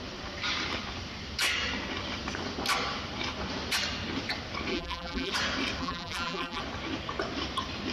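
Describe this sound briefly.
Silverback gorilla biting and chewing a whole cucumber: irregular wet crunches and snaps.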